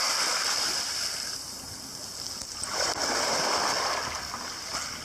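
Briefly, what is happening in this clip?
Small waves lapping on a pebble beach.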